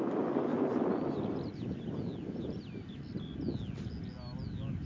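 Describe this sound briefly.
Outdoor field ambience.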